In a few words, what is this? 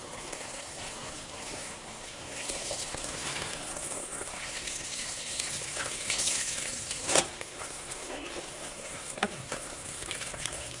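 running water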